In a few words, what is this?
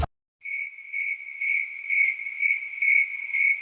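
cricket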